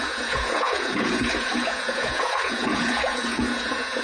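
Water running steadily into a bathroom sink, with light splashing.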